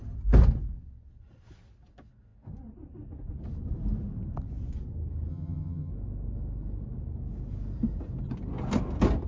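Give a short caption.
Mercedes Actros tractor unit's straight-six diesel idling, a steady low rumble heard from inside the cab.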